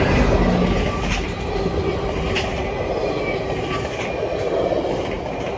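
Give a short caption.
A GO Transit MP40PH-3C diesel locomotive hauling bilevel coaches passes close at speed, its engine running loud with wheels clacking over rail joints.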